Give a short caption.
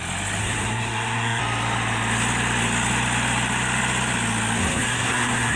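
JCB 3DX backhoe loader's diesel engine running as the front bucket pushes and levels soil, its pitch rising and falling with the load.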